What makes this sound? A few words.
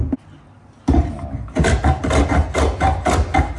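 hand plane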